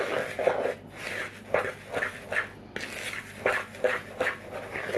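A fork stirring a dry mix of desiccated coconut, rolled oats and caster sugar in a mixing bowl: irregular scratchy strokes, about three a second.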